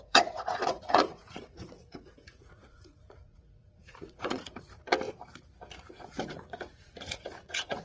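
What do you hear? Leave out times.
Hand work on a vehicle's interior.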